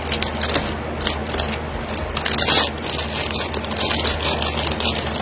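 Plastic jewelry packaging crinkling and rustling as a pair of earrings on their card is handled and taken out, with a louder crackle about two seconds in.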